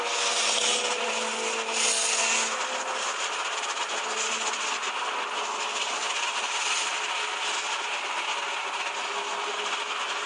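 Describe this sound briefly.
Steady road and engine noise heard inside a moving car's cabin at highway speed, with the engine's hum slowly rising and falling and a few brief rushes of noise.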